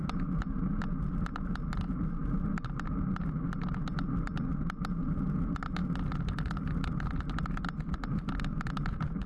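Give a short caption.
Steady wind rush and road noise at a camera carried on a racing bicycle while riding, with frequent small rattling clicks throughout.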